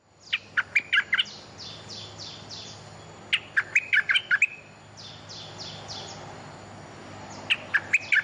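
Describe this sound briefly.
Bulbul calls used as a decoy to lure others.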